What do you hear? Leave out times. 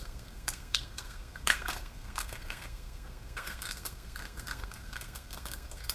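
Small clear zip-lock plastic bag crinkling in the hands as it is opened and handled.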